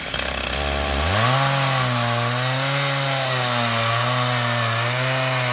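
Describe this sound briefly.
Large Stihl chainsaw powerheads driving an 87-inch bar on a double-ended Alaskan chainsaw mill, ripping through a big redwood log. After a rougher start.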